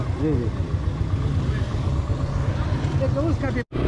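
Motorcycle engine idling with a steady low rumble, with brief snatches of a man's voice over it. The sound breaks off abruptly near the end.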